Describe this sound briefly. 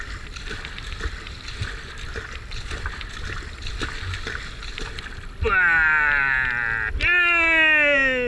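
Kayak paddle strokes dipping and splashing in calm water, with a steady wash of water around the hull.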